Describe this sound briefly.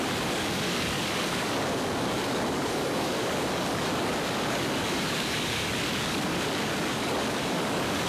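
Freefall wind rushing over the camera microphone in a tandem skydive: a loud, steady, even roar of buffeting air.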